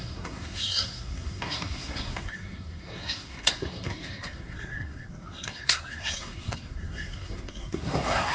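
Camping gear being packed up: scattered clicks and knocks as a folding camp chair is handled, then a louder rustle near the end as a duffel bag is lifted. Birds chirp now and then.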